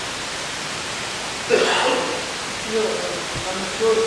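Steady hiss of an old recording with faint, indistinct voices. A short, louder sound comes about two seconds in.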